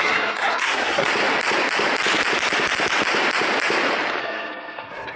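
Intense gunfire: many guns firing at once in a dense, continuous crackle of shots that thins out and fades over the last second or so.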